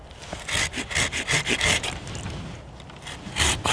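Hand pruning saw cutting through a small apple-tree branch, the teeth rasping through the wood in back-and-forth strokes. A first run of strokes, a pause about two seconds in, then a faster, louder run of strokes near the end.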